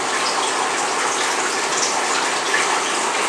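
A steady, even background hiss with no distinct events.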